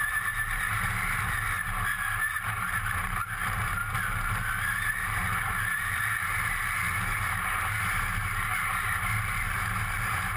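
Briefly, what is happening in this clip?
Race car engine heard from inside the stripped, roll-caged cabin, running loudly with its pitch rising and falling with the throttle.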